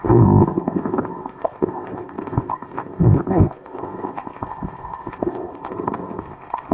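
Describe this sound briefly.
Underwater sound picked up by a camera in its housing.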